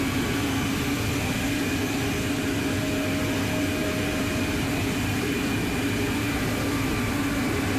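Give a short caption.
Detroit Diesel Series 60 12.7-litre inline-six diesel and its variable-vane turbocharger running with the truck under way, heard close up in the engine bay: a loud, steady drone with faint thin tones drifting slowly in pitch.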